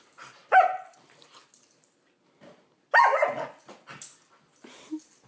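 Dogs barking during rough play: one short sharp bark about half a second in, then a longer, louder, rougher burst of barking a little past halfway.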